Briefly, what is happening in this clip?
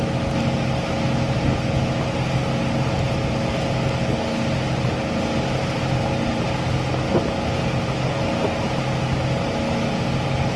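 Motorboat engine running steadily at towing speed, a constant drone over a steady rushing noise.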